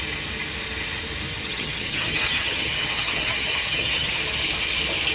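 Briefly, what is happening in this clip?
Kitchen tap running steadily into a wok of clams in a stainless steel sink, the stream splashing over the shells as they are rinsed.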